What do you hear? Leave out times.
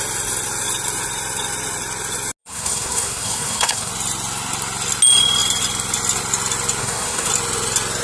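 Mini power weeder's 10 HP engine running steadily under load while its rotavator blades churn hard, cloddy soil.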